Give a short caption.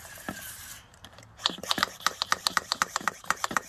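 Pink hand-pump garden sprayer being pumped to build pressure.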